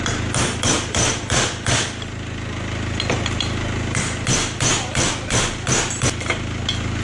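Ball-peen hammer striking a pin punch to drive out the dowels holding an aluminium piece of a 1UZ-FE hydraulic fan pump in a vise: a run of about six sharp metallic taps, a pause of about a second and a half, then about ten more at roughly three a second.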